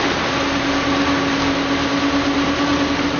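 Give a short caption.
Passenger boat's diesel engines running steadily under way, with water rushing along the hull and wind across the deck.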